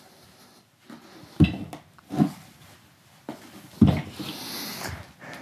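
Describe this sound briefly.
A man breathing hard and sharply in time with swings of a diving weight belt used as a kettlebell.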